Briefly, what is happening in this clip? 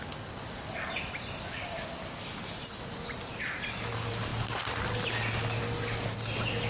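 Birds chirping in short, scattered calls.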